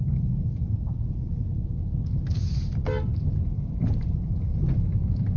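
Steady low rumble of a Mercedes-AMG car's engine and tyres heard from inside the cabin while driving, with a brief higher pitched sound about three seconds in.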